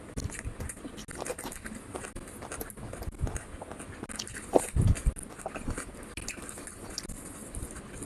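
Close-miked eating by hand: chewing and mouth clicks with short crunchy bites, the loudest crunch just before the midpoint as raw onion is bitten, and soft squelches of fingers mixing rice and curry.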